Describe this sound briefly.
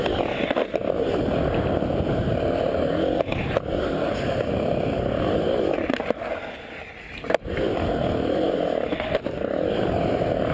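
Skateboard wheels rolling on smooth concrete in a skatepark bowl, a loud steady rumble. It is broken by a few short lulls and sharp clacks of the board.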